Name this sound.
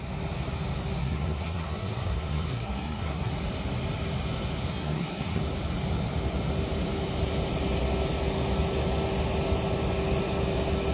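jet airliner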